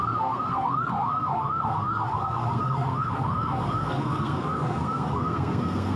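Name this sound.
siren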